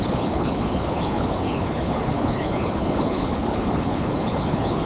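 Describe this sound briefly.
Outdoor ambience.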